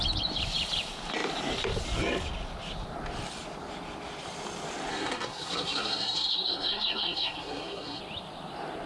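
A small songbird singing two quick trills of rapidly repeated high notes, one at the start and one a little past halfway, over a low steady rumble of wind. A few sharp knocks come about one and a half seconds in.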